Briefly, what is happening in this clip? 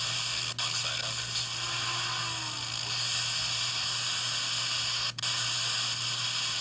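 FM radio hiss from an RTL-SDR receiver played through an Android phone, with the tuning stepped between broadcast stations.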